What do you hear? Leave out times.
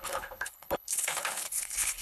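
A run of short cooking sounds: corn kernels popping and rattling in a pan, a spatula scraping and stirring a bubbling, sizzling butter-and-sugar mixture, and caramel-coated popcorn rustling as gloved hands toss it.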